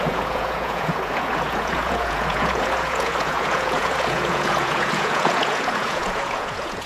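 Shallow, fast stream rushing and splashing over rocks right beside the microphone, a steady dense hiss of running water that falls away near the end.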